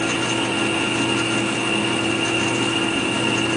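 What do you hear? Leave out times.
Metal lathe running with a steady whine and gear noise while a boring bar cuts inside the spinning part, boring the hole out toward its pre-threading diameter.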